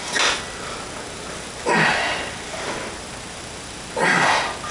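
A weightlifter's forceful breaths between barbell press reps: three noisy breaths about two seconds apart, a short sharp one near the start and two longer ones.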